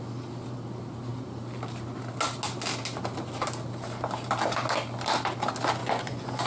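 Stiff plastic blister packaging being pried and torn open with pliers: irregular crackling and snapping that starts about two and a half seconds in and grows busier, over a low steady hum.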